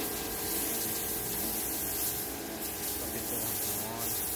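Car-wash pressure washer running steadily: a continuous pump hum under the hiss of water spray.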